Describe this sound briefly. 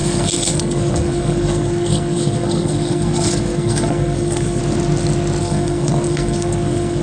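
Fingers pressing and tearing crisp luchi (puffed deep-fried bread).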